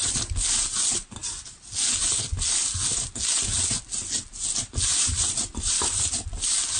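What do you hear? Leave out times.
Hands kneading and punching down risen brioche dough in a glass bowl, knocking the air out after its rise.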